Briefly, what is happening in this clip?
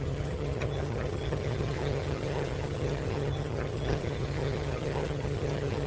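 Heavy diesel earthmoving machinery running steadily under load: a deep, continuous engine rumble with a steady hum and some light clanking.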